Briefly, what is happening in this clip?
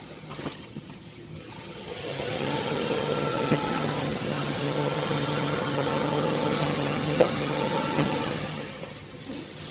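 A metal wire shopping cart rolling and rattling over a hard store floor.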